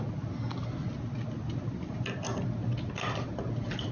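A few light metallic clicks from Sturmey-Archer C30 internal gear hub parts as the gear ring assembly is handled and set down over the axle and planet cage. The clearest click comes about three seconds in.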